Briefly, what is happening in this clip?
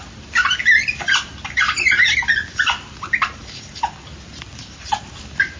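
African grey parrot making soft, short chirps, squeaks and clicks in two bouts.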